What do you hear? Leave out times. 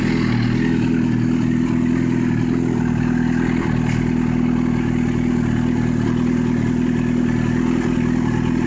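Yamaha R6's inline-four engine idling steadily through an aftermarket carbon-fibre silencer, with no revving.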